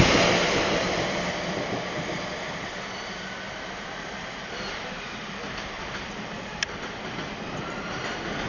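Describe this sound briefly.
London Overground Class 710 electric multiple unit running past, its electric drive giving a steady whine over wheel-on-rail rumble.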